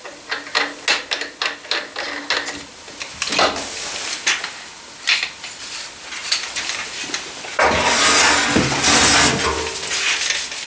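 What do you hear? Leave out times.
Metal clanking and knocking, irregular and sharp, as hand tools work the sheet steel of a Ford GPW fender.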